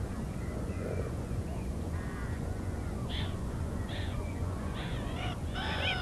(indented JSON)
{
  "title": "Roskilde Fjord, Veddelev, Denmark - Wigeon calls on the fjord",
  "date": "2018-04-02 18:55:00",
  "description": "Wigeon (duck) calls and other birds on the fjord\nCris de canard siffleur ainsi que d’autres oiseaux sur le fjord",
  "latitude": "55.67",
  "longitude": "12.08",
  "altitude": "1",
  "timezone": "GMT+1"
}